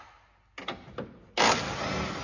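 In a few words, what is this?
impact wrench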